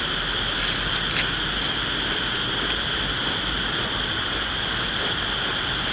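Steady background hiss with faint, steady high-pitched tones, typical of a trail camera's microphone at night. There is one light tick about a second in.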